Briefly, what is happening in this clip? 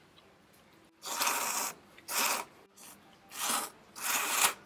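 Noodles being slurped from a small bowl.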